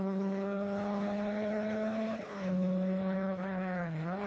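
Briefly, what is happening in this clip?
Rally car engines revving hard, their pitch held high for stretches and elsewhere climbing and dropping sharply as the drivers shift gear and lift for corners.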